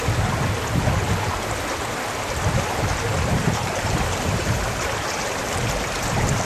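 A small brook running steadily, with wind buffeting the microphone at times as a low rumble.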